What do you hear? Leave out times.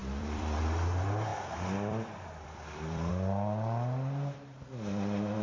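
Toyota GR Yaris rally car's turbocharged 1.6-litre three-cylinder engine at full throttle. Its pitch climbs through three hard pulls, with a sudden drop at each gear change.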